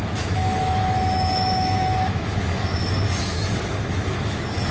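Norfolk Southern rail train's loaded rail-rack flatcars rolling past, a steady rumble of wheels on the rails. A single steady wheel squeal rings out about half a second in and stops after nearly two seconds.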